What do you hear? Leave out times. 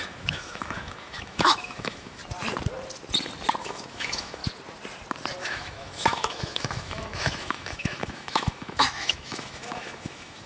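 Tennis balls being hit back and forth on a hard court.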